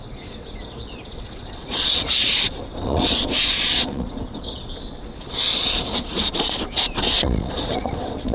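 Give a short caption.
Clothing rustling and rubbing against a body-worn camera in irregular short bursts.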